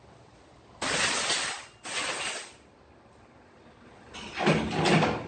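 Two short blasts from a compressed-air blow gun, each hissing loudly for under a second with a brief gap between. A duller, lower burst of noise follows near the end.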